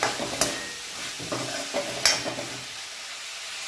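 Mushroom curry sizzling gently in a kadai on a low flame while a metal spoon stirs it, with a few sharp scrapes and knocks of the spoon against the pan, the loudest about two seconds in.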